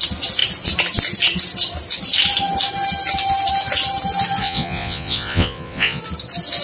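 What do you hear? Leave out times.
Hot oil sizzling and crackling in a kadhai as masala-stuffed brinjals fry on a low flame, with a couple of soft knocks as more brinjals are set in the pan.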